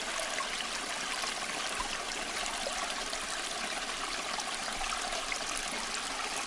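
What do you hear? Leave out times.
Steady rushing and trickling of flowing stream water, without a break or change.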